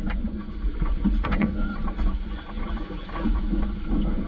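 A small sailing dinghy under way: wind rumbling on the microphone and water washing along the hull, with a few sharp clicks from the boat's gear about one and a half seconds in.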